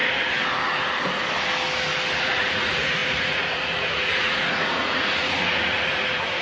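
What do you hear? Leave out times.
FCM Soteco commercial vacuum cleaner running steadily as its hard-floor tool is pushed across laminate flooring: a continuous rushing hiss of suction with a thin steady whine underneath.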